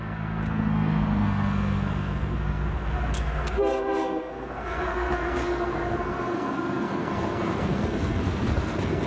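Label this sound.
freight train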